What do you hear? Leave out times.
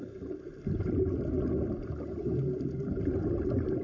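Underwater ambience picked up by a camera below the surface: a steady, muffled low rumble and churning of water with bubbling, and nothing much above the low range.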